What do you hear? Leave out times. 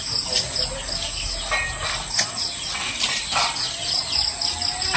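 Goats, a nanny and her kids, bleating a few times.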